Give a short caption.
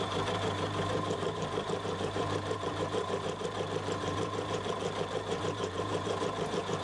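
Milling machine running a freshly sharpened end mill as it surfaces a block of mild steel, a test of the re-ground end cutting edges. A steady motor hum with the continuous sound of the cut.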